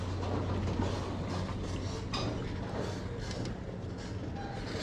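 A small bass splashing at the surface as it is reeled to the boat and swung aboard, with a steady clatter of fishing reel and handling noise over a low hum.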